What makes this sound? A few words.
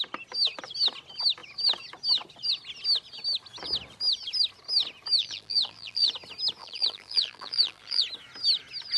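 chick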